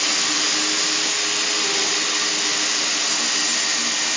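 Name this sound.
chop saw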